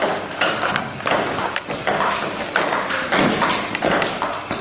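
Table tennis rally: the ball clicking sharply off the paddles and the table, a series of quick irregular hits.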